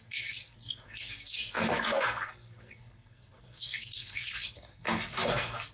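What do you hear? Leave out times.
Water being scooped from a plastic basin with a bowl and poured over a small wet animal onto a tiled floor, in several short splashing bursts.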